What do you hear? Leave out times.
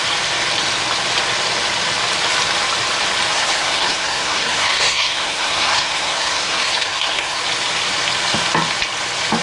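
Sweet potato wedges sizzling steadily in hot oil in a stainless steel pan, with scattered light knocks and scrapes of a wooden spatula as the pieces are turned over.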